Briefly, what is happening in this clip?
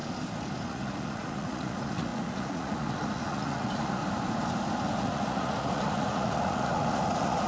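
British Rail Class 45 'Peak' diesel locomotive.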